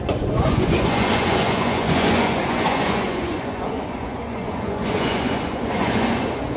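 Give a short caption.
A train passing.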